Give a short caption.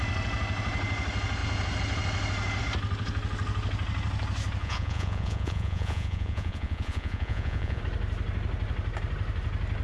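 Four-wheeler (ATV) engine running steadily.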